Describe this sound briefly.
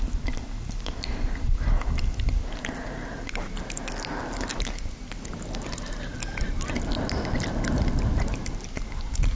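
Close, wet ASMR mouth sounds into a handheld recorder's microphones: a steady scatter of sharp clicks and smacks, with a few soft breathy stretches.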